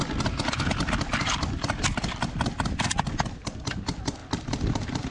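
Paintball markers firing in quick volleys, sharp pops coming several a second, over a low rumble of movement on the microphone.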